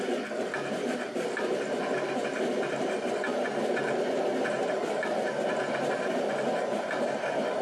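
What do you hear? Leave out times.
Portable 15-inch cutting plotter cutting a rubber sandblast stencil: its motors whir steadily as the head and rollers move the material, with frequent short clicks throughout.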